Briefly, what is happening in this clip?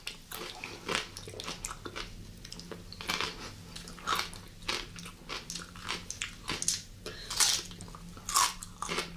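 Close-up crunching and chewing of a mouthful of whole cucumber.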